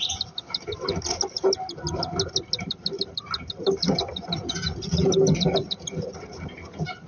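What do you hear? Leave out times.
Five-day-old cockatiel chick begging while a parent feeds it: a rapid string of high ticking cheeps.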